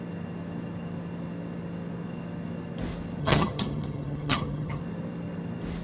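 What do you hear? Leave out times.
Steady electrical hum of a refrigerated drinks vending machine, with a low, even tone.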